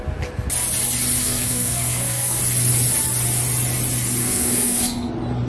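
Aerosol spray can sprayed in one continuous hiss lasting about four seconds, starting and cutting off abruptly, with a low hum underneath.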